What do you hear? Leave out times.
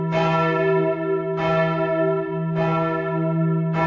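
Church bell ringing, swung.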